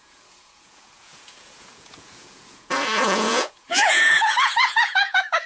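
A person breaking wind: one loud fart lasting just under a second, about two and a half seconds in, followed at once by hard, rapid laughter.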